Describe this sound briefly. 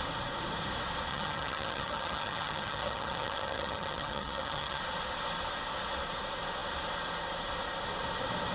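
Boeing 737's CFM56 turbofan engines running with a steady whine as the airliner rolls along the runway, with gusty wind rumbling on the microphone.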